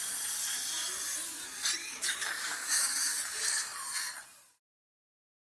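Dental instruments working in a child's mouth during a teeth cleaning: a steady high hiss, with irregular gritty, sputtering bursts from about one and a half seconds in, cutting off suddenly near the end.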